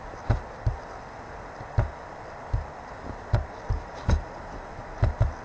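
Computer mouse clicking: about ten sharp single clicks at irregular spacing, with a quick double-click near the end, over a faint steady hiss.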